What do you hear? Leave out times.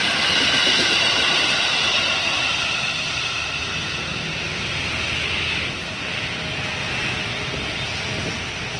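KRL electric commuter train passing close by.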